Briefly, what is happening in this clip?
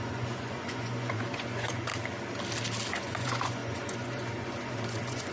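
Paper and cardboard packaging handled by hand: soft rustles, scrapes and light taps.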